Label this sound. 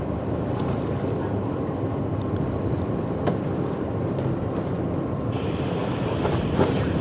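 ship engine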